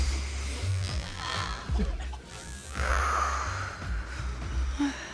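Deep breathing: air drawn in slowly and let out, with a longer, louder breath out about three seconds in.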